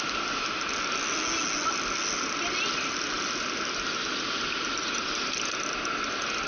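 Fishing reel whirring steadily with faint clicks as a hooked trout is played in toward the net.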